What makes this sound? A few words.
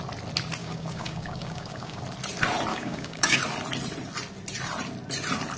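spatula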